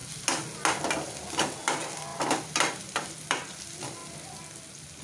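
Metal spoon scraping and knocking against a stainless steel wok while stirring garlic, onion, green chili and curry leaves, about two strokes a second, over a steady sizzle of the frying oil. The stirring stops about three seconds in, leaving only the sizzle.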